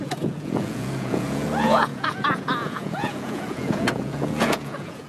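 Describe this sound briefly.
Car engine running at low speed, heard from inside the cabin while driving over a dirt lot, with occasional knocks and brief voices in the background.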